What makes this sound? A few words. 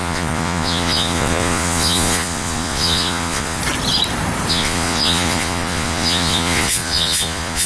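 spray bottle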